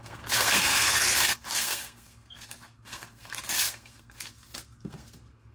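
A sheet of lined notebook paper being torn by hand: one long loud rip about half a second in, a shorter tear just after, then several quicker rips as the pieces are torn smaller. A soft thump comes around five seconds in.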